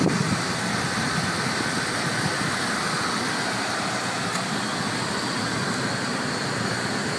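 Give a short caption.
Steady outdoor background hum of vehicles and traffic.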